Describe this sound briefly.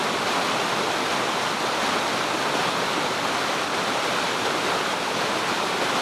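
Wide, low waterfall and the rapids below it pouring over smooth tuff bedrock: a steady, even rush of water.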